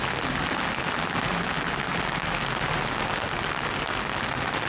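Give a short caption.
Steady rain, a dense patter of drops.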